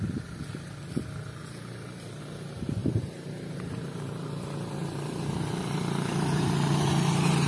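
A motor vehicle engine running steadily, growing louder over the last few seconds.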